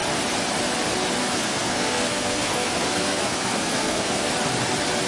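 A steady, even rushing noise with no breaks or changes.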